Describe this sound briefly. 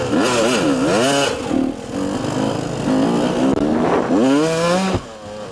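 125cc dirt bike engine revving hard and shifting up through the gears, its pitch climbing again and again.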